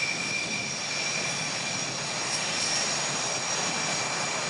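Several Pilatus PC-7 single-engine turboprop trainers running at low power while taxiing: a steady engine rush with a held high whine, not rising or falling.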